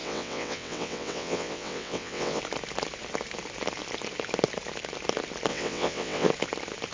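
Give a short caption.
Steady rain falling on a surface, with many individual drops tapping close by over an even hiss.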